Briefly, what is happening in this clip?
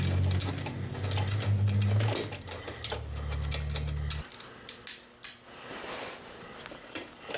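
Bursts of small metal clicks and clinks from hand tools and steel bolts against an aluminium radiator guard as it is bolted onto the motorcycle frame.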